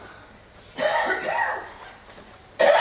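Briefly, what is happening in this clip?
A person coughing.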